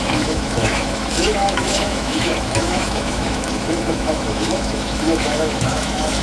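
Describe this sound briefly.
Flaked salt fish with onion and sweet pepper sizzling in oil in a frying pan, while a fork stirs it, clicking and scraping against the pan now and then.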